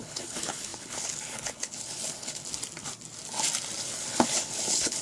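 Bubble wrap and cardboard packaging crinkling and rustling as it is handled, with a few light clicks in the second half.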